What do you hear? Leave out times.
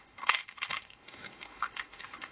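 Scattered light clicks and taps of a utility knife being handled on a workbench.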